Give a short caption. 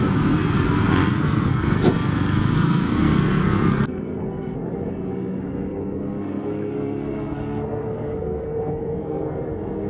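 Motorcycle engine running as the bike rides off and through traffic, its pitch rising and falling with the throttle under heavy wind noise on the microphone.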